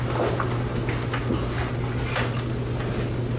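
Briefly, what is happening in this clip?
Meeting-room noise while people walk up to cast ballots.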